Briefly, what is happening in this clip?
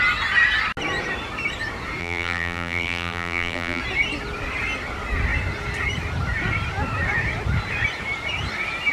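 Great cormorant chicks calling from the nest: many thin, high chirps overlapping without pause.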